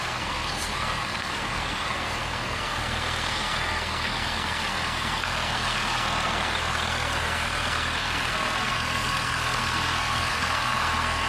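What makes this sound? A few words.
tractor engine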